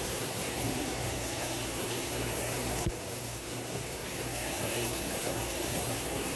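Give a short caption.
Steady low hum and hiss of running machinery.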